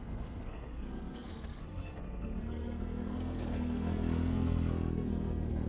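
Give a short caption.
City street traffic: a steady rumble of motor vehicles.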